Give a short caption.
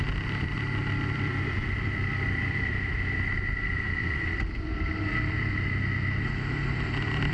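Motorcycle engine heard on board while riding twisty roads. The engine note rises and falls as the rider accelerates out of bends and backs off.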